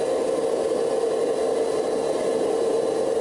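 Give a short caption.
A forge burner running.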